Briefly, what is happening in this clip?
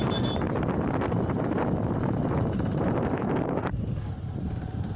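Wind buffeting a phone's microphone on a moving motorcycle, with the motorcycle running underneath.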